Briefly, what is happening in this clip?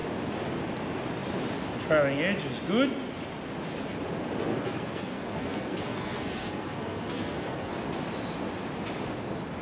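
Newspaper wrapping being torn and crumpled off a wooden propeller.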